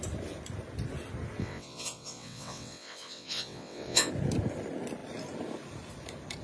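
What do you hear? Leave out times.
Kachoris deep-frying in hot oil in a steel kadai, a steady sizzle, with a few sharp metal clinks of a slotted skimmer against the pan.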